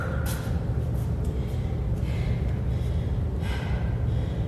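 A woman breathing between high-intensity intervals, a few audible breaths over a steady low hum.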